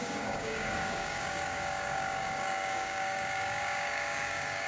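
Electric pressure washer running steadily: a constant motor-and-pump hum with the hiss of the water jet being sprayed onto a glider trailer.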